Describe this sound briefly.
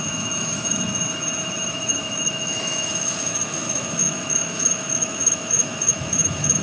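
Night-time outdoor ambience during a storm: two steady high-pitched tones, the higher one pulsing rapidly, over a low rumble that swells and fades.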